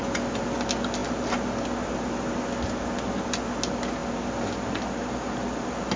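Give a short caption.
Light clicks and taps of small pieces of thin plastic sheet being handled, squared against a steel ruler and stacked on a cutting mat.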